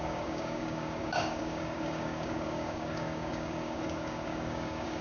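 Electric stand mixer running steadily at a low speed, beating an egg into cake batter in a stainless steel bowl. A single sharp clink rings out about a second in.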